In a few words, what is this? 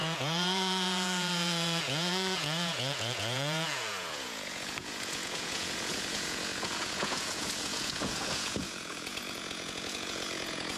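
chainsaw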